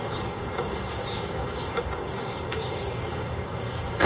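A single sharp hammer blow on a centre punch, marking a hole position in steel angle iron, about four seconds in. Before it there are only faint, high chirps repeating in the background.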